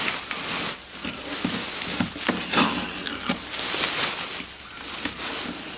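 Masking tape being peeled off a painted surface and handled: irregular rustling and crackling with scattered sharp ticks and a few soft knocks.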